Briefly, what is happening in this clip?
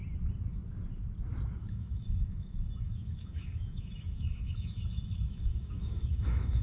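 Waterside ambience: a steady low rumble with faint bird chirps, and scattered clicks and taps from hands handling a freshly caught fish and line.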